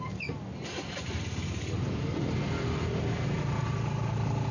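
A motor vehicle engine running close by, with a hissy burst about a second in, then a steady hum that grows louder.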